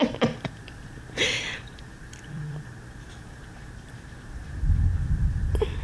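A woman's laugh trailing off in a few short bursts, then a brief breathy hiss and, near the end, a low rumble like handling of the table or microphone, in a quiet small room.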